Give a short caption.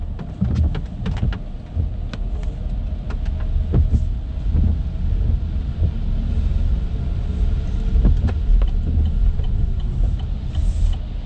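Car driving on wet city streets in light rain.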